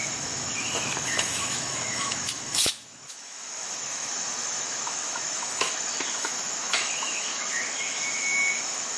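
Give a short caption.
Steady, high-pitched chorus of insects.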